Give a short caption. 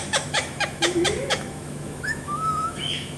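Alexandrine parakeet calling.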